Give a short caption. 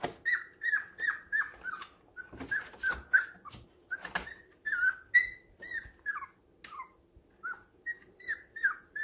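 Puppy whimpering.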